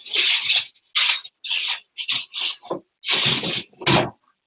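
Handling noises during kitchen prep: a run of short rustling, rubbing sounds, about six in four seconds, then a louder thump about four seconds in.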